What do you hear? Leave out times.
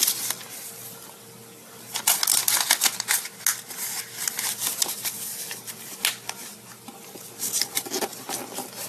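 Origami paper being folded and pressed flat by hand: irregular rustling, crinkling and crackling of paper.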